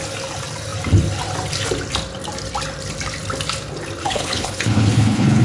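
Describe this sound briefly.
Tap water running and splashing into a plastic tub in a stainless-steel sink as a raw leg of mutton is rinsed under it and turned by hand.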